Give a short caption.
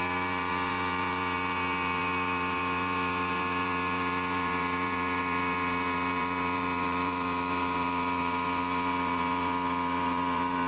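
Restored piston air compressor running steadily, its electric motor and pump giving an even, pitched mechanical drone.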